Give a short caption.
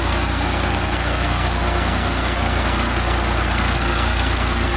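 Tractor diesel engine running steadily as the tractor works through flooded paddy-field mud.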